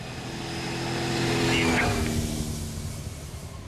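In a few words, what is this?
bicycle peloton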